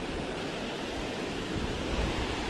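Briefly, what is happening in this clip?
Water pouring over a concrete dam spillway, a steady, even rushing.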